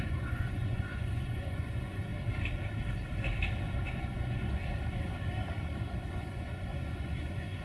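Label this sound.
truck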